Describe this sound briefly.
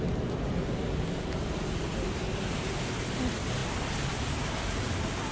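Steady rushing noise of a busy city street heard while walking, an even hiss and rumble with no single sound standing out.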